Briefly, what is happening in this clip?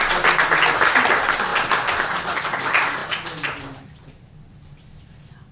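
Audience applauding.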